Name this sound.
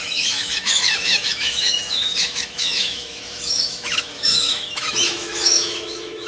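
birds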